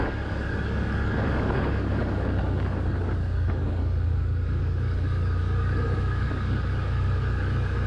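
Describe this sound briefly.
Can-Am Outlander 1000 quad's V-twin engine running steadily under way, with wind noise on the helmet microphone.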